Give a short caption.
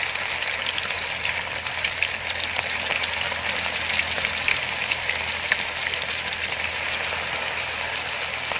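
Flour-coated fish pieces deep-frying in hot oil in a metal wok.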